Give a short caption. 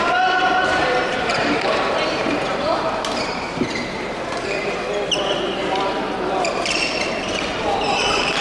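Echoing badminton-hall sound: sharp racket hits on shuttlecocks, a few louder than the rest, short high shoe squeaks on the court floor, and voices in the background.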